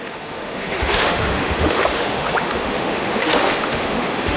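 Shallow river rushing over stones and gravel, swelling about a second in, with a low rumble underneath and a few brief splashes.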